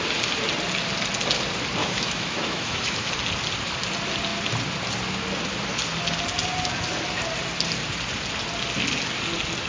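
Steady rain falling on a wet paved street and sidewalk: an even hiss.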